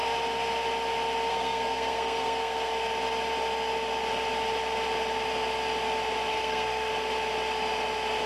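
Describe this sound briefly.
Chinese diesel air heater running, its blower fan giving a steady whine that slowly sinks in pitch as the fan winds down from about 4250 to 3800 rpm while the heater throttles back its fuel.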